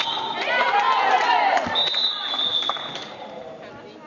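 Indoor handball play: sneakers squeaking on the hall floor and the ball thudding, then a referee's whistle blows once for about a second, roughly halfway through, and play stops.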